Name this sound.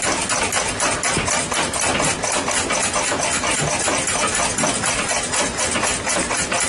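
clock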